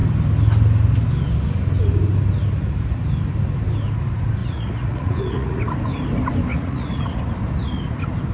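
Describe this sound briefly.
Young chickens clucking and giving short high chirps while pecking at feed.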